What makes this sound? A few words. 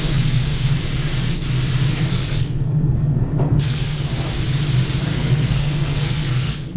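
spray gun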